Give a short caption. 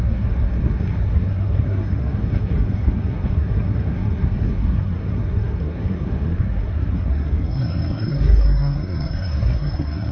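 Double-decker bus heard from inside the passenger cabin.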